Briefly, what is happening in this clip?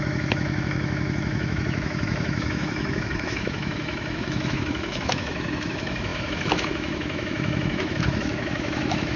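Kubota RT120 single-cylinder diesel engine of a two-wheel walk-behind tractor running steadily as the tractor works through thick paddy mud, with a few sharp clicks along the way.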